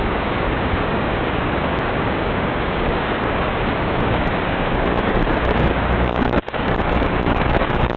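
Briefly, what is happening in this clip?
Steady rushing static with a buzz from an FPV drone's analog video link, recorded from the receiver during an indoor flight. It breaks off in many short dropouts as the signal cuts in and out.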